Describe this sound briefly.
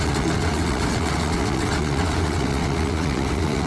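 Crop Star NSG 930 combine harvester running steadily while it cuts and threshes a standing rice crop: a continuous, loud drone of engine and machinery.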